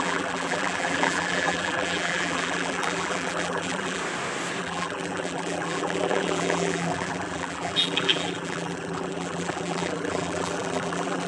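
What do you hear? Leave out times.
A vehicle engine running steadily under outdoor background noise, with faint voices in the background.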